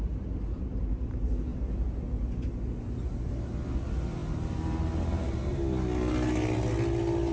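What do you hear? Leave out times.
Low, steady vehicle engine rumble.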